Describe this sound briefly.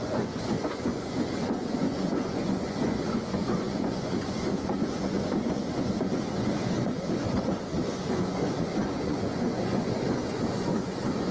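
Carriage wheels running along the track.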